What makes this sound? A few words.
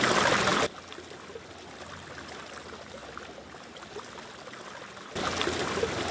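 running water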